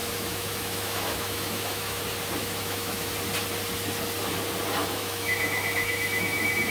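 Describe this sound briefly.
Steady electrical hum with an even whooshing noise from a running machine.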